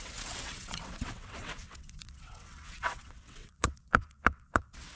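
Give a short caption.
Crunching, scraping and crinkling as a lumpy, snowy bed site is worked over by hand to level it, in irregular bursts with quiet gaps.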